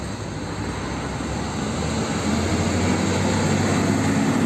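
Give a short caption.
Container truck driving past, its engine and road noise growing steadily louder as it approaches and comes alongside.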